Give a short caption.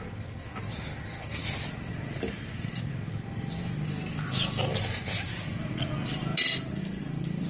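A metal spoon scraping and clinking against an amber glass plate while eating.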